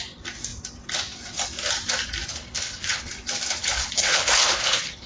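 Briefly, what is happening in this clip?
Scissors cutting a plastic food bag all the way open, the plastic crinkling and crackling in a quick string of short snips and rustles.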